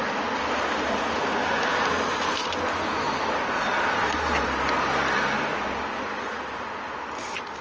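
Steady rushing noise with a few sharp plastic clicks, about a second or two apart, as the OBD port is pried loose from its housing under the dashboard.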